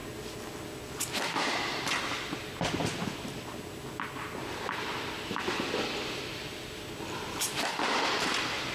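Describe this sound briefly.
Tennis ball bouncing on the court and struck by a racket on serves, heard as a string of irregular sharp pops that ring briefly in a large indoor tennis hall.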